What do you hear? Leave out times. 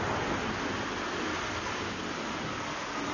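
Road traffic going by: a steady rush of engines and tyres.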